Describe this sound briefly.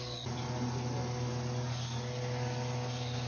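Angle grinder with a hoof-trimming disc running against a cow's hoof, its whine wavering a little under load.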